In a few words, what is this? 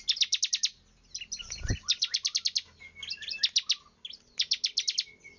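prinia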